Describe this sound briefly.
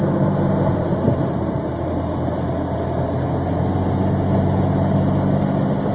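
Chrysler Voyager's 3.3-litre V6 engine running under way with road noise, heard from inside the cabin.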